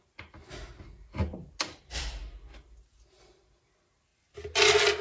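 Rubbing and scraping with light knocks of a hand on a melamine cabinet panel, in several irregular bursts; the loudest, longest scrape comes about four and a half seconds in.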